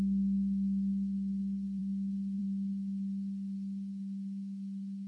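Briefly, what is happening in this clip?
A single sustained low tone, steady in pitch, fading slowly away.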